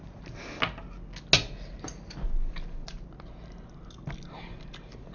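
Close-miked chewing and biting of food, with soft wet mouth sounds and scattered sharp clicks, the loudest about one and a half seconds in.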